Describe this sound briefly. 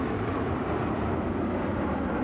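Jet noise from a formation of Aermacchi MB-339 jet trainers, each with a single Rolls-Royce Viper turbojet, flying away from the listener. The noise stays loud and steady, slowly losing its high hiss, with slow sweeping phasing in the tone.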